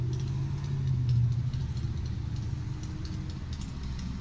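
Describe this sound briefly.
Road traffic heard from inside a car's cabin: a steady low engine hum, with other vehicles accelerating and passing several times.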